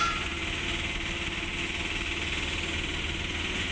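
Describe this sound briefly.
Steady running rumble of a moving train heard from on board.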